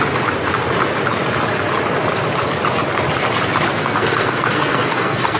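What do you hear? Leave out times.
Horse-drawn carriage traffic: a steady, dense clatter of many hooves clopping together with rolling carriage wheels.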